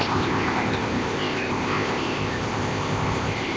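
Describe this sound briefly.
Steady outdoor background noise with a few faint, short high chirps scattered through it.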